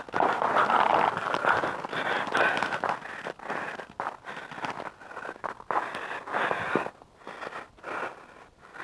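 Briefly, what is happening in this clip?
Indistinct voices of people close by, with scattered sharp clicks and crinkling noises right at the microphone.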